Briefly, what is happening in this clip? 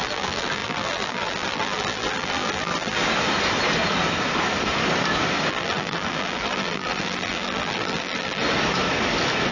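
Small saddle-tank steam locomotive and its train of vintage wooden carriages passing close by.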